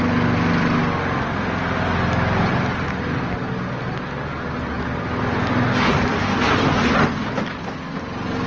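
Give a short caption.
Small off-road buggy (UTV) engine running as it drives a dirt trail, its note rising and falling with the throttle.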